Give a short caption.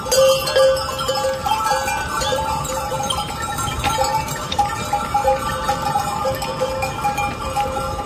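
Bells on a moving herd of goats clanking and ringing unevenly as the animals walk, with a run of overlapping clinks.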